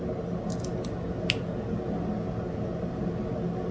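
A steady low background hum with a few light, short clicks; the sharpest click comes about one and a half seconds in.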